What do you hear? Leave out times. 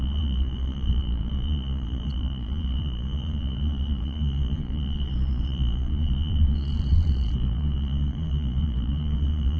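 Crickets and other night grass insects chirping: a steady pulsing trill at one pitch.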